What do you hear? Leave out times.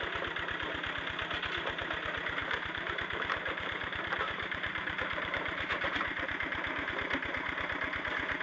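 Small stationary engine running steadily with an even pulse. It belt-drives a rotating drum mill that tumbles ore rock to grind it.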